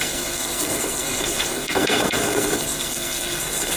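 Chalk writing on a blackboard: soft scratching strokes with short sharp taps as the chalk meets the board, the strongest two taps about two seconds in.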